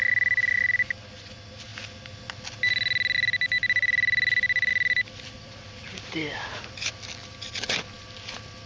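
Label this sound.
pinpointer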